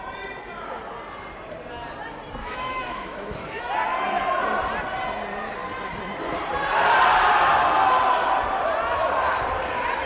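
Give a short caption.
Taekwondo bout in a sports hall: background voices with occasional sharp thuds of kicks and feet on the foam mats and body protectors.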